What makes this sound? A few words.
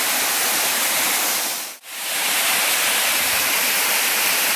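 waterfall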